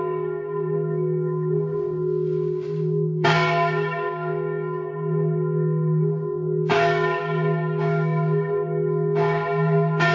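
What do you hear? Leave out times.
Swinging church bells of Utrecht's Dom Tower starting to ring, heard close up from inside the bell chamber.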